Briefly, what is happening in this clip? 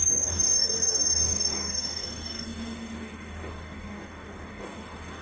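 Passenger coaches rolling past along a platform, their wheels and brakes giving a high-pitched squeal over a rumble from the running gear.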